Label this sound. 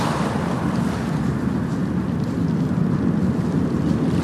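water splash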